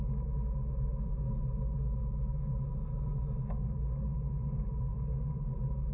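Steady wind rush and low rumble on a racing bicycle's camera microphone at speed, with a faint steady whine and a single sharp click about three seconds in.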